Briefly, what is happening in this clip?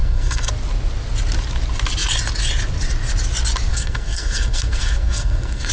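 Thin metal pry tool scraping and clicking along the seam between a laptop LCD panel and its plastic lid frame, in irregular short scratches and ticks, over a steady low hum.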